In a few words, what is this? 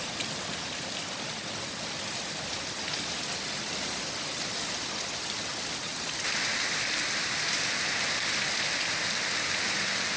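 rain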